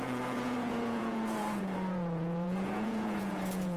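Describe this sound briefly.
Rally car engine heard from inside the cabin, running at high revs.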